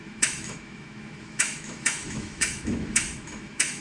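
A 200 W jewelry laser welder firing pulses: six sharp snaps, irregularly spaced about half a second apart, over a steady low machine hum.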